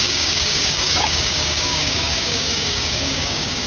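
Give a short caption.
Thin rava dosa batter sizzling and hissing as it is splashed onto a hot tawa.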